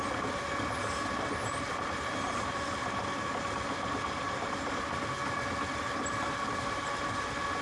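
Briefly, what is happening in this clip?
Electric go-kart running with a steady hum and a few held tones.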